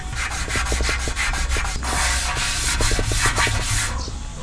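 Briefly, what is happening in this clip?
Gloved hand rubbing and scraping across the black tray of a portable fire-pit stove: scratchy rubbing noise in bursts.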